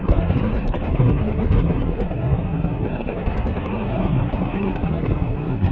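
Loud, steady wind buffeting the nest camera's microphone, a dense low rumble with no break.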